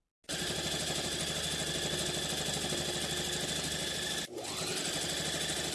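Brother ST371HD heavy-duty sewing machine stitching at speed through a folded puffer winter jacket, a steady rapid needle clatter that starts about half a second in, breaks off briefly at about four and a half seconds, then runs on. It goes through the thick layers without hesitating.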